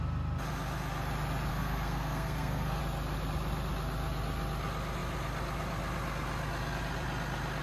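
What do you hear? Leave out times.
Farm tractor engine running steadily, a low drone with a faint steady whine.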